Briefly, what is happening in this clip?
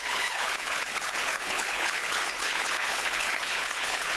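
Audience applauding: many people clapping at once, a dense, steady crackle of claps.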